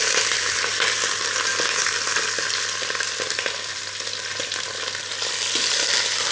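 Bone-in chicken thigh and leg pieces searing in a hot stainless steel stockpot: a steady sizzle with many small crackles and pops as fat renders out of the chicken.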